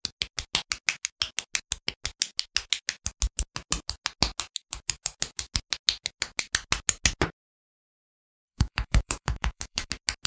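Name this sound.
clicking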